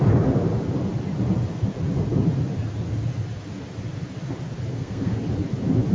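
Thunder during a heavy rainstorm: a sudden clap right at the start that rolls on as a long, low rumble, over the steady hiss of rain.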